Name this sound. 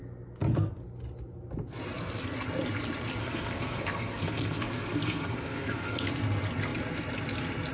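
kitchen faucet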